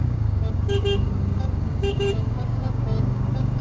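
A vehicle horn gives two quick double toots, about a second in and again about two seconds in, over the steady low rumble of a motorcycle riding in slow traffic.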